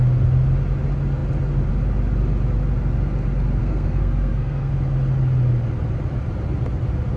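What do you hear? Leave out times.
Car engine and road rumble heard from inside the cabin while driving, the engine's hum rising and falling in pitch several times as the speed changes, over a steady deep rumble from the road.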